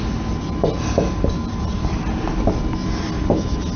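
Marker writing on a whiteboard: a few faint, short, irregularly spaced strokes as letters are written.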